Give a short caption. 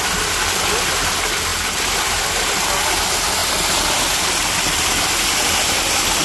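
Small waterfall: a stream of water pouring over a rock ledge, heard close as a steady rushing splash.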